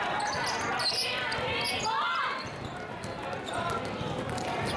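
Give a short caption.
A basketball being dribbled and bounced on a plastic tile court during a game, under continuous shouting and chatter from players and spectators in a large hall.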